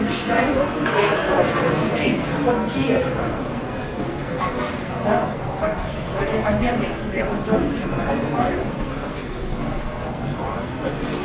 Freiberg, terra mineralia, Bestellung eines Stein(!)ofenbrotes
Freiberg, Germany